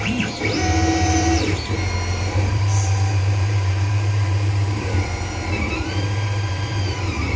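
Creality Ender 5 3D printer running: its stepper motors whine in pitched tones that rise, hold and fall as the print head makes its moves, twice over, above the steady hum of its cooling fans.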